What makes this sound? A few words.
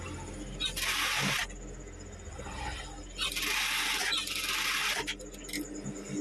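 sewing machine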